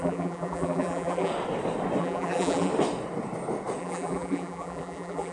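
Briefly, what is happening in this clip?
Wheels and track of a moving ICF suburban local train, heard from inside the coach at a barred open window: a steady rumble with quick clickety-clack over rail joints.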